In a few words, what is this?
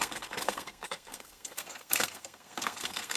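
utility cart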